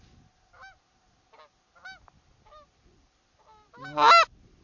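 Canada goose honks: a few single honks in the first three seconds, then a loud, quick run of honks about four seconds in.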